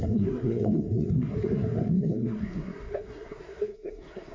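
Muffled underwater rumble and gurgling picked up by a submerged camera as a diver swims, louder in the first half and dropping off about halfway through.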